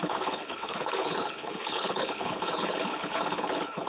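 An old-fashioned coffee pulping machine running, its gears clattering while coffee cherries rattle through the perforated drum and the pulped beans spill out of the chute. It makes a dense, rapid rattle, with a sharp click about half a second in.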